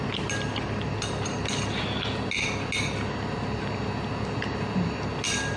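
Metal chopsticks clinking and tapping against a ceramic bowl of noodles: several short, sharp clinks, scattered irregularly, the loudest about two and a half seconds in and again near the end.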